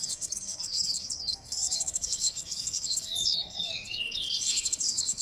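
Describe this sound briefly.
Sunbirds (konin) calling in a bird-lure recording: rapid, high-pitched chattering trills in long runs broken by brief pauses, with fainter lower call notes underneath.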